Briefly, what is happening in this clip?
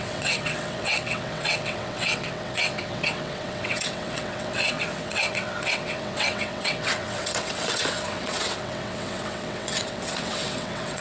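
Large tailoring scissors snipping through cotton fabric as it is cut into long strips.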